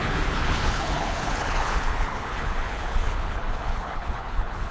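Jet airliner's engines fading away: a broad rumble and rush that dies down steadily over a few seconds.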